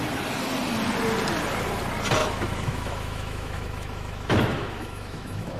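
A car running with a steady rush of road noise and a low hum, broken by two sharp knocks a couple of seconds apart, the second one louder.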